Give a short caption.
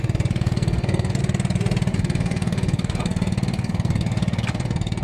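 Small engine of a bangka outrigger boat running steadily with a fast, even putter.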